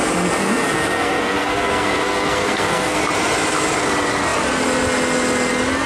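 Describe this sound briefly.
Motors of two 3D-printed miniature RC snow blowers running under load as they throw snow: a steady whine with a few pitch shifts, over a rushing hiss.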